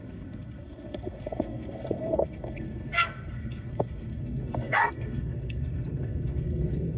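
A pit bull eating a piece of raw chicken: chewing and crunching with scattered clicks, and a few short sharp sounds, the loudest about three and five seconds in.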